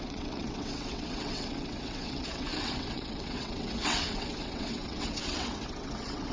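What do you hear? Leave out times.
Engine of heavy construction machinery running at a steady idle.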